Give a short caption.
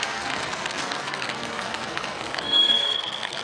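Heavy rain falling on an umbrella, with a freight train's cars rolling past on the rails under it, as a steady noise.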